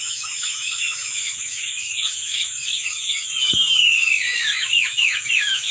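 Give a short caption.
Many caged quail chirping and peeping.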